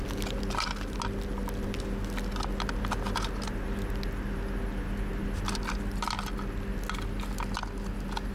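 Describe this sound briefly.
Scattered clicks, taps and light rattles of a young red fox rummaging through rubbish, stones and plastic and picking up a tin can in its mouth.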